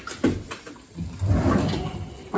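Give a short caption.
Kitchen oven door being pulled open on its hinges, with a few clunks and rattles.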